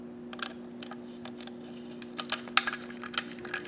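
Small screwdriver driving a mounting screw through the enclosure into a 3.5-inch hard drive: light, irregular metal clicks and scrapes, coming thicker in the second half, over a steady low hum.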